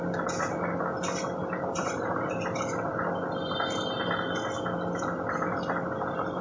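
Hand peeler scraping the skin off small potatoes in short, quiet strokes that come about once a second, over a faint steady hum.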